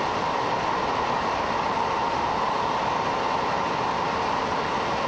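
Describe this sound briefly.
Steady running noise inside a JR Hokkaido KiHa 40 diesel railcar under way: its N-DMF13HZI diesel engine and the wheels on the rail make an even, unbroken roar that neither rises nor falls.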